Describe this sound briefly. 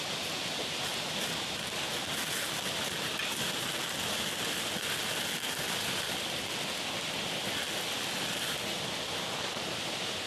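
Wood fire burning under a grill grate.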